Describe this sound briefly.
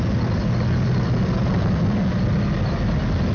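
Tracked armoured infantry fighting vehicles driving past, a loud steady low rumble of diesel engines and running tracks.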